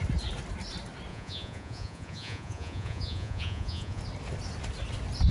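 A bird chirping over and over, short high notes about two a second, with a single low thump near the end.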